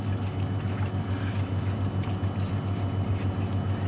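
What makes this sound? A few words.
vehicle engine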